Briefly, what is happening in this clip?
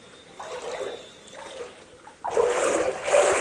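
Floodwater splashing and sloshing in a few bursts.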